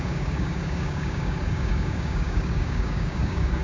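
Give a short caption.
A vehicle engine idling: a steady low rumble that holds even throughout.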